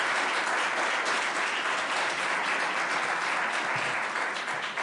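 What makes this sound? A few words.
audience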